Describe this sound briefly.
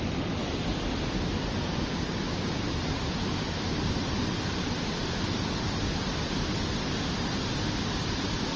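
Steady rush of a mountain stream flowing hard, an even hiss of water.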